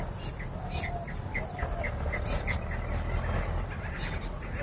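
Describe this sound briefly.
Bush quail calling.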